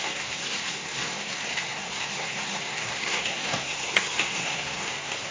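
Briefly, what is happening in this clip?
Marinated chicken leg pieces sizzling steadily in ghee on a grill pan over a low flame. A few light clicks of tongs come through as the pieces are turned over.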